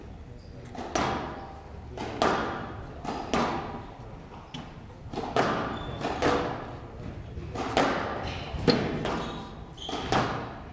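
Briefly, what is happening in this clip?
Squash rally.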